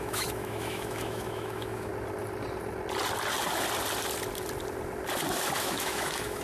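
A hooked fish thrashing and splashing at the water's surface as it is scooped into a landing net, in two loud bursts of splashing, the second one the loudest.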